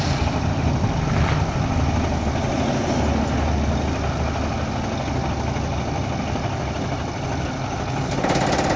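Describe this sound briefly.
Scania R 420 truck's diesel engine idling steadily.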